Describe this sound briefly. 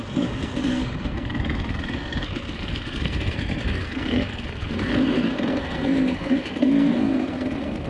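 Dirt bike engine running as the bike is ridden, its revs rising and falling.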